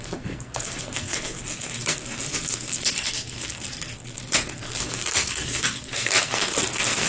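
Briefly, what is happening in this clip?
Crinkly packaging wrapper being torn open and handled.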